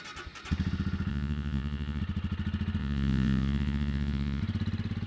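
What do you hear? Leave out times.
Royal Enfield Scram 411 motorcycle's single-cylinder engine starting from cold after a night parked at camp.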